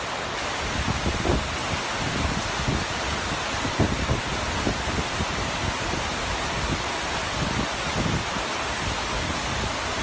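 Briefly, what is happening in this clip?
Heavy rain falling steadily on a camping tent's fabric roof: a dense, even hiss.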